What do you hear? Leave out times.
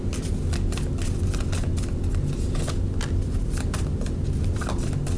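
A tarot deck being shuffled by hand: a run of quick, irregular card clicks and slaps.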